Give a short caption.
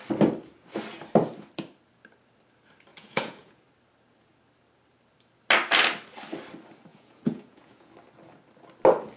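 Pocket knife blade scraping and slicing along the seams of a cardboard box, with short scrapes and knocks.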